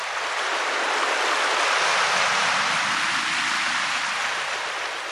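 Stadium crowd roaring, a steady wash of noise that swells to a peak about halfway through and then fades.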